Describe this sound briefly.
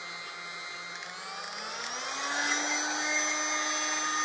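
Rockwell Sonicrafter F50 oscillating multi-tool running unloaded with a steady whine.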